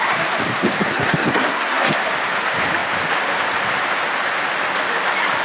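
Steady hiss of water from a stream overflowing after heavy rain, with a few short low knocks between about a half and two seconds in.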